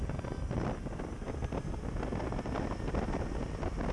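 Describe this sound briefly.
Wind rushing over the microphone of a moving electric motorcycle, with a faint high whine from its electric drive that slowly rises and falls in pitch.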